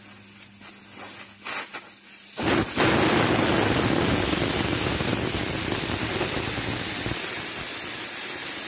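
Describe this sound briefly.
Air rushing out of a car tyre through the open valve stem, its valve core unscrewed to deflate it: a few small clicks at the valve.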